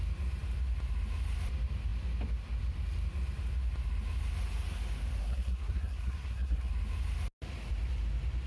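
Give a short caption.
Steady low engine rumble heard from inside a vehicle's cab while it idles and creeps in traffic.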